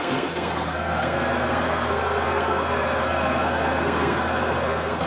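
Tractor engine running steadily under load with the cab fans blowing, heard from inside the cab while the tractor tows a heavy roller: a steady low drone with an even rushing noise over it.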